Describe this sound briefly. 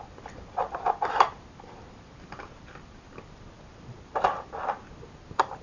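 A Cavalier King Charles Spaniel nosing and pawing at a plastic treat-puzzle game, lifting off its bones and sliding its covers to get at hidden treats. Irregular bunches of plastic clicks, knocks and scuffles.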